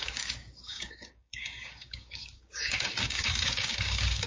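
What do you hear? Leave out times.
Small clicks, taps and rustling as laptop cooling fans and a copper heat-pipe heatsink are handled and seated in the chassis, with a few sharper clicks among them.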